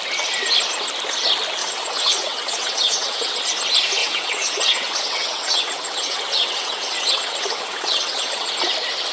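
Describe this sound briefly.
Many small songbirds chirping and twittering in a dense, continuous chorus, over a soft, steady background rush.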